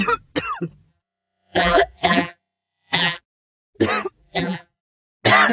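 Human coughs and throat-clearing in short separate bursts, about seven in all, some in quick pairs, with silent gaps between.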